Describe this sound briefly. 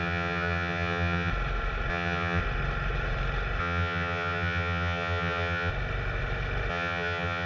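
Motorcycle engine running steadily at cruising speed, with wind rushing over the bike-mounted camera's microphone.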